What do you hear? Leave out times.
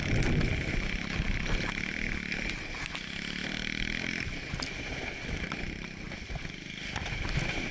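Small pit bike engine buzzing steadily as it tows a plastic sled over snow, with the sled's hiss and rumble on the snow underneath and a few sharp knocks.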